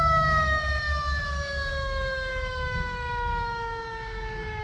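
A siren winding down, one wailing tone falling slowly and steadily in pitch, over a low rumble of truck engines.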